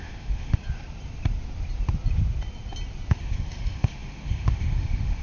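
A football being juggled on foot and knee: a regular series of dull thuds, one touch about every two-thirds of a second, over a low rumble.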